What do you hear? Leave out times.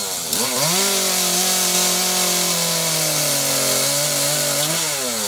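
Two-stroke chainsaw carving wood, its engine held at high revs.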